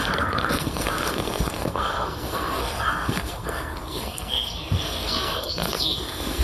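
Crows cawing, a series of short caws one after another, with a single sharp snap about five and a half seconds in.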